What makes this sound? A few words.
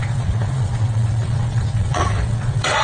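fork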